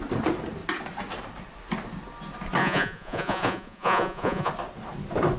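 Plastic windscreen cowl grille of a Renault Mégane being pried up and lifted off: a series of sharp clicks and knocks as its clips pop free and the panel knocks and rattles. The loudest knocks come about two and a half and three seconds in.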